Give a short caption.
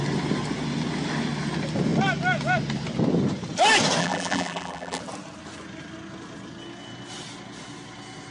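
Forklift engines running and revving hard.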